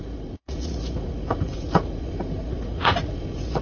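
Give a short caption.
Chef's knife cutting through asparagus stalks onto a cutting board: a few sparse, sharp knocks.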